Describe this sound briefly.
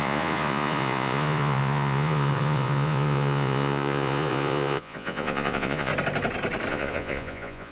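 A truck engine sound running steadily.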